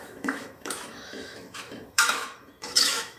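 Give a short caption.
A metal masher pressing and scraping thick cooked vegetable mash in a metal pot.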